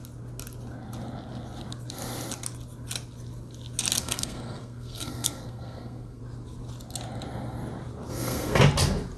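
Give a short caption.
Small plastic accessory parts and clear plastic clamshell packaging being handled: scattered clicks, taps and rattles.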